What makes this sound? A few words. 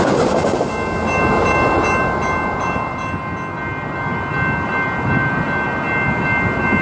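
passenger train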